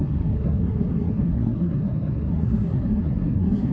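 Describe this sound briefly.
Steady low rumble inside an Airbus A350 cabin while the jet taxis, with the engines at taxi thrust and the cabin air running.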